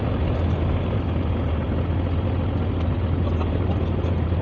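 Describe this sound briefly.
A boat's engine running steadily, a low hum under a broad rushing noise of wind and water.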